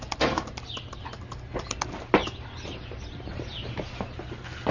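Metal hand cart rattling and clicking as it is pulled over a concrete sidewalk, with a few louder knocks. A few short bird chirps.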